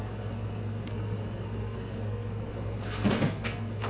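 A plastic eyeshadow palette being handled, giving a brief rattle and rustle about three seconds in, over a steady low hum.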